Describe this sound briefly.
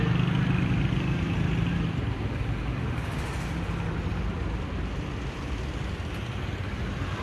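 Road traffic on a busy main road: cars driving past one after another, their noise swelling and fading as each goes by, over a steady low engine hum.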